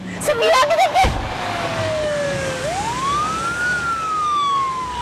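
A car crash: a short screech and crash about half a second in, ending in a heavy impact. Then an emergency-vehicle siren wails, dipping, rising to a peak, then falling slowly.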